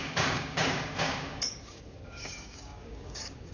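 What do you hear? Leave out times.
Hand primer pump on a Volvo truck diesel engine being worked to bleed air from the fuel system.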